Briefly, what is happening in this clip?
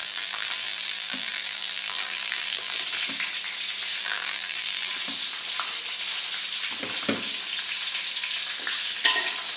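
Oil sizzling steadily in a wok as chopped tomatoes, shallots and chillies fry.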